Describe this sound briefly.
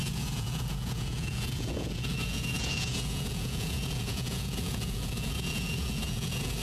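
Steady rush of airflow in an ASK 21 glider's cockpit in flight, with the variometer's high tone coming and going, the sign that the glider is climbing in lift.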